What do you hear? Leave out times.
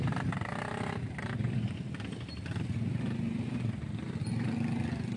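Several small motorcycle engines running and idling together, with riders pulling away.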